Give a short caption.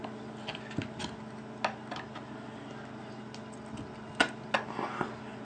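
Small metal clicks and ticks of a bit driver straining at a folding knife's pivot screw, which is held fast by threadlocker and does not turn.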